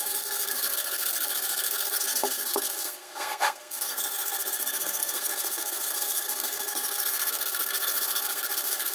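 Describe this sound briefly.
Abrasive sharpening stone on a guided-rod knife sharpener rubbing steadily back and forth along a chef's knife blade, with a few sharp clicks as the rod and stone knock against the system.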